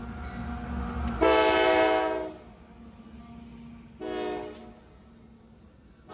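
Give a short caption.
Approaching CSX diesel freight locomotive, its engine rumble building.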